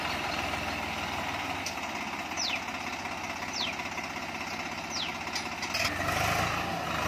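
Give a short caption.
Swaraj 744 FE tractor's three-cylinder diesel engine running steadily as the tractor drives slowly over the spread crop.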